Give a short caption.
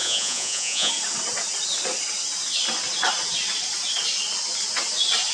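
Steady high-pitched drone of insects, with short chirping calls and a few brief clicks and rustles scattered through it.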